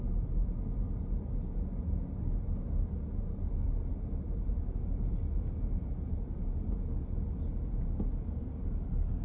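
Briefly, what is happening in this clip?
Steady low rumble of a moving car heard from inside the cabin: tyre and road noise with engine hum, holding even throughout.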